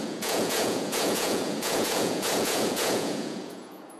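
Rapid gunfire in an indoor shooting range: a quick string of shots, about two or three a second, each followed by a booming echo, stopping a little over three seconds in.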